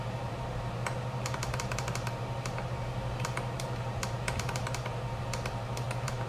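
Small plastic clicks of a FrSky Taranis X9D Plus transmitter's plus, minus and enter buttons, pressed in quick irregular runs to enter letters one by one, over a steady low hum.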